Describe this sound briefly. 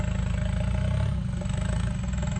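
4x4 pickup's diesel engine revving hard under load while stuck in deep mud.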